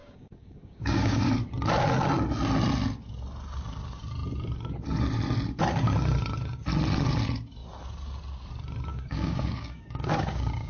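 Recorded tiger roars, played over and over: loud roars, each about a second long, coming about every one to two seconds.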